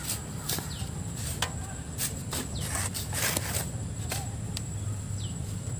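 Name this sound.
shovel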